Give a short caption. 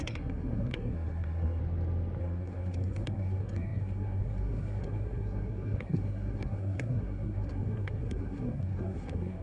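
Steady low rumble of a car driving slowly through city streets.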